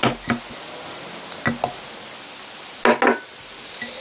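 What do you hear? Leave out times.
Silicone spatula stirring thick white chocolate ganache in a glass bowl: scattered soft knocks and wet clicks against the glass.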